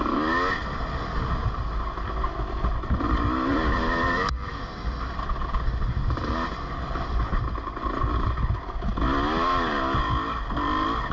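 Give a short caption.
Dirt bike engine revving up and down over and over as it is ridden hard in an off-road race.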